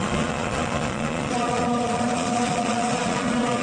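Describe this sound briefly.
Claas Jaguar 870 forage harvester running under load while chopping corn, a steady whine of its engine and chopper drive, mixed with a Ginaf agrotruck driving alongside.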